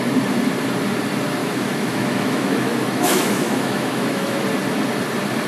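R142 subway train standing at the platform with its doors open, its equipment and air-conditioning giving a steady hum and rumble. A brief hiss comes about three seconds in.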